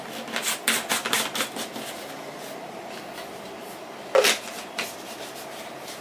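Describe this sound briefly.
Scattered clicks and knocks of a plastic protein shaker bottle being handled as a shake is mixed and its lid fitted and closed.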